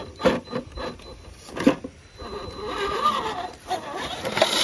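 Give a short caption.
Electric RC rock crawler working over concrete rubble and bricks: the motor and drivetrain whine in short, irregular bursts, and the tires scrape and the chassis knocks against the rock.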